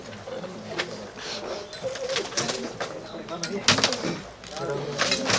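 A bird cooing, with low voices murmuring and a few sharp clicks, the loudest about three and a half and five seconds in.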